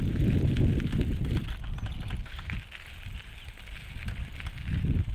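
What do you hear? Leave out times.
Wind and road noise of a bicycle ride on a handheld phone's microphone: an uneven low rumble that swells and fades, with a steady hiss above it.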